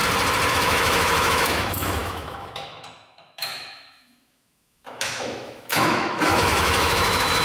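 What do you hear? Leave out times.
400cc two-stroke engine of a 1970s mini off-road tank, started on choke after a carburetor clean.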